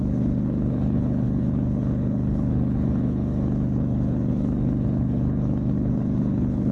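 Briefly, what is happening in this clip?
Triumph Scrambler 1200 XC's parallel-twin engine running at steady revs while the motorcycle cruises, its note holding constant with no revving up or down.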